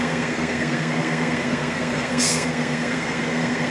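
A steady low hum with faint hiss, and about two and a half seconds in a brief high swish as a side kick is thrown.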